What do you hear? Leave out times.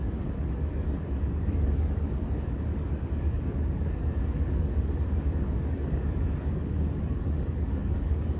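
Steady low rumble of a moving vehicle heard from inside the cabin while travelling at speed.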